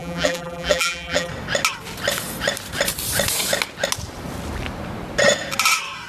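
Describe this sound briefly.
Airsoft guns firing BBs at an aluminium soda can on boulders.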